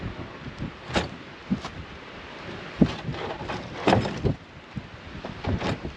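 Plywood floor panels knocking and bumping against each other and a tow sled as they are stood up and packed into it: a series of irregular wooden knocks, the loudest about three and a half seconds in.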